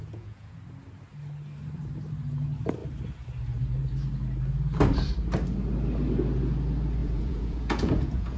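A Mercedes-Benz Sprinter van's side sliding door is unlatched and rolled open about five seconds in, with sharp clunks and another clunk near the end, over a low steady rumble.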